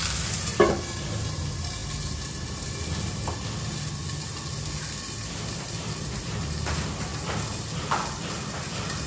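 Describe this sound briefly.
Tomato gravy base sizzling gently in a kadhai on a low flame, a steady soft hiss.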